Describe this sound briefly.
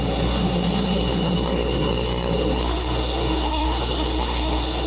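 Steady electrical hum and buzz made of many fixed tones.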